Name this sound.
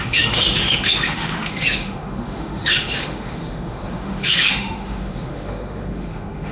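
budgerigar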